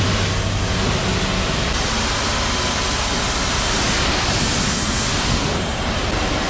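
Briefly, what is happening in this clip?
Pressure washer spraying water hard against a boat hull: a loud, steady hiss of spray.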